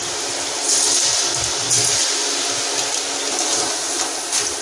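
Rice-flour punugulu (batter fritters) deep-frying in hot oil: a steady sizzle with small crackles, a little louder about a second in.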